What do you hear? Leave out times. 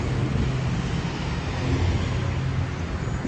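Road traffic driving past: a low, steady rumble of car and van engines and tyres.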